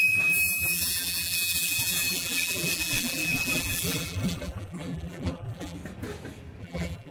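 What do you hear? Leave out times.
Freight train cars, a centerbeam lumber car and covered hoppers, rolling past close by, their steel wheels running over the rails.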